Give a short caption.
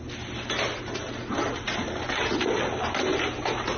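A dog's claws and a piglet's hooves clattering and tapping irregularly on a hardwood floor as the two play.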